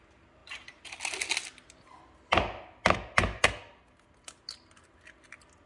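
An egg knocked against the rim of a plastic mixing bowl to crack it open: four sharp knocks in quick succession about halfway through, after some soft handling noise.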